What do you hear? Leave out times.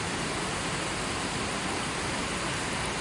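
River water rushing over and around boulders, a steady, unbroken rush.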